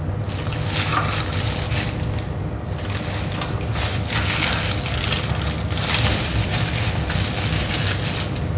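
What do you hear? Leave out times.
Crinkle-cut blade slicing through a soft block of set gelatin jelly: repeated soft, wet squishing cuts, over a low steady hum.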